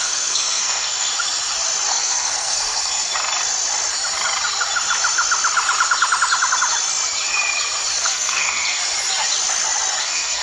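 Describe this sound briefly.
Tropical jungle ambience: birds calling over a steady high insect drone.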